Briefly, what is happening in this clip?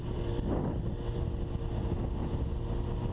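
Heavy, steady wind buffeting on a microphone mounted on a 2005 Suzuki GSX-R1000 at track speed.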